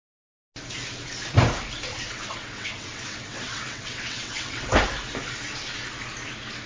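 After a second of silence, a bathroom sink tap runs with a steady hiss of water, broken by two sharp knocks about three and a half seconds apart, the first the loudest.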